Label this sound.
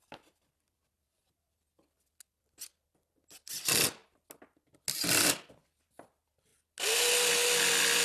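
jigsaw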